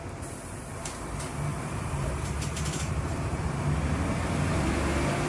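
Mercedes-Benz OF-1721 bus's six-cylinder turbo diesel engine running with the bus standing still, its low rumble growing louder and its revs climbing from about one and a half seconds in, then held high.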